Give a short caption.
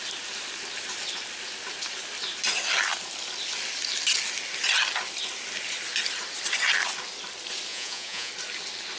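Chopped onion and garlic sizzling in oil in a wok.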